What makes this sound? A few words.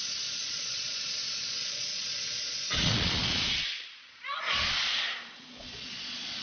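compressed air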